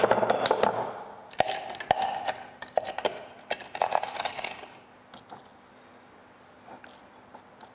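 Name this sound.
utensil in bowl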